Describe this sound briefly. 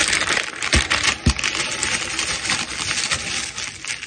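Clear zip-seal plastic bag crinkling as it is handled and opened.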